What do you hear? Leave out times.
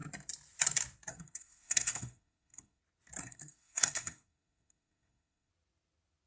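Chipmunk's claws scrabbling against the clear plastic walls of a drink-bottle tube.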